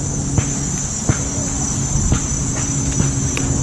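A steady, high-pitched chorus of insects, with about half a dozen sharp clicks and taps at irregular intervals from fishing tackle being handled close by.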